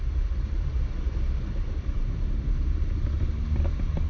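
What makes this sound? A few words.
car engine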